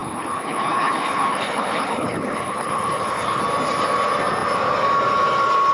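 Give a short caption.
Airbus A320-200 jet engines on final approach with the landing gear down.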